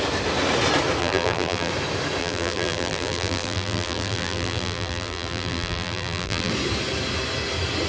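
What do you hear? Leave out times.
Freight train of tank cars rolling past close by.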